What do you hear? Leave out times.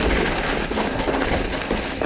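Mountain bike rolling over a rough, rocky gravel trail: the tyres run over loose stones and the bike rattles, with scattered small knocks.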